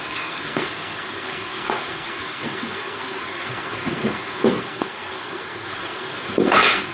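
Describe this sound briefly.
Scattered knocks and taps from a baby monkey clambering on a corrugated metal sheet and a wooden chopping block, over a steady hiss.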